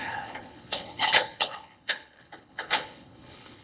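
Wrench on the nut of a control-arm eccentric (cam) bolt, loosening it for a caster and camber adjustment: several sharp, irregular metallic clicks and clacks.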